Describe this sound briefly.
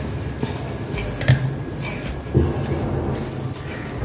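Hands rubbing and mixing crumbly flour with ghee in a stainless steel bowl: a steady soft rustling.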